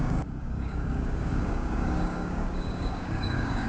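Motorcycle engine running and wind rumbling on the rider's microphone while riding along a road, with other motorbike traffic passing close by.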